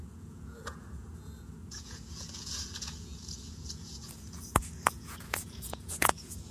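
Water hissing from a backyard slip 'n slide while a child slides over the wet plastic. A few sharp slaps or clicks come about four and a half to five and a half seconds in.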